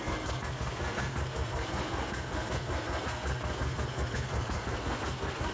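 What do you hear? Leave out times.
1936 John Deere D's two-cylinder engine idling steadily with an even, regular exhaust beat, running on its own after its first start in over 25 years.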